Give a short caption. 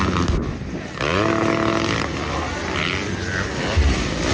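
Motocross dirt bike engines revving hard, the pitch repeatedly climbing and dropping with the throttle as several bikes race around the track.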